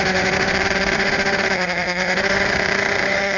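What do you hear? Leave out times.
Brushless electric motors and propellers of a small RC drone, heard loud and close from its onboard camera, giving a steady buzzing whine whose pitch wavers a little as the throttle shifts.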